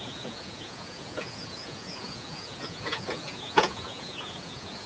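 Plastic action figure and its parts being handled: a few faint clicks and taps, the sharpest about four seconds in, over a faint, high, wavering tone in the background.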